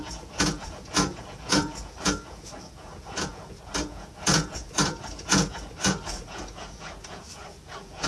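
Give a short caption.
Small English wheel rolling dents out of a painted sheet-metal panel that is pushed back and forth between the wheels.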